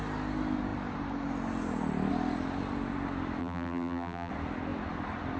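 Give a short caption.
KTM 390 Duke's single-cylinder engine revving up and down over and over as the motorcycle accelerates and brakes through a gymkhana cone course.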